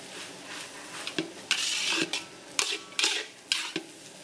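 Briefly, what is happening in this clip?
A metal spatula clanking and scraping against a steel wok, breaking up and turning fried rice with egg and minced meat in quick, irregular strokes.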